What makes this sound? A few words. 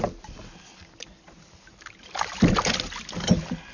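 handling noise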